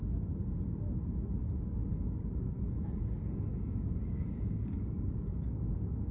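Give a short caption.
Steady low roar of an airliner cabin on approach: jet engines and the rush of air over the wing with its flaps extended, heard from inside the cabin.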